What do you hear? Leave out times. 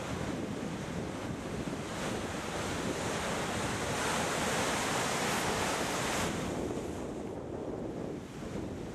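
Rough sea waves breaking and surging against a concrete pier wall, with wind buffeting the microphone.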